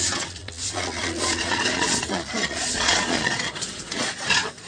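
Irregular scrubbing and rubbing as men wash themselves at an outdoor tap, with short scrapes and knocks, over a low steady hum that fades about three seconds in.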